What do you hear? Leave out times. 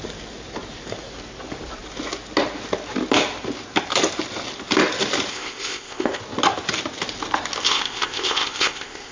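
Clear plastic wrapping being crumpled and torn by hand.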